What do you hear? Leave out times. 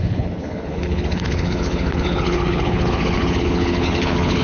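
Single-engine banner-tow plane flying over the water, a steady engine-and-propeller drone.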